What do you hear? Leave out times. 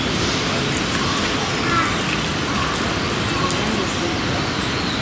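Steady outdoor background hum with faint, indistinct distant voices and a few faint high chirps.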